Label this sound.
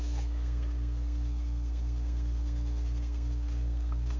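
hum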